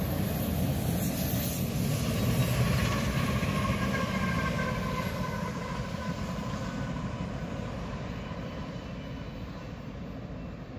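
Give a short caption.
Union Pacific intermodal freight train rolling past, its double-stack container cars and trailer-carrying flatcars giving a steady rumble with wheels clicking over rail joints.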